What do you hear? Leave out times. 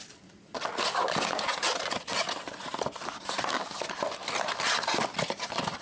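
A cardboard trading-card blaster box being torn open by hand: the flap is ripped up and the cardboard scraped and rustled.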